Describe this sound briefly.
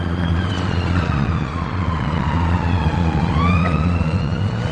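Fire service vehicles' sirens on a blue-light turnout: a slow rising-and-falling wail over engine and traffic rumble.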